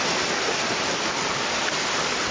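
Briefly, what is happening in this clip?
Floodwater running in a shallow sheet over the edge of a paved road, a steady rushing hiss of flowing water.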